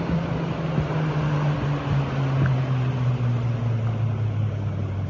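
A motorboat engine droning steadily, its pitch slowly falling, over the wash of small waves and some wind.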